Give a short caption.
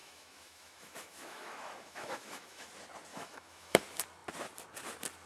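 Handling and movement noise: scattered sharp clicks and taps with soft rustling.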